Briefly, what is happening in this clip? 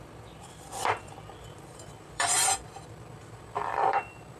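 Chinese cleaver slicing ginger on a cutting board: two sharp chops.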